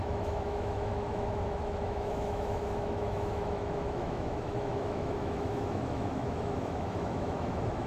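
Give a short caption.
Cabin noise of a Kawasaki-CRRC Qingdao Sifang CT251 metro train running at steady speed through a tunnel.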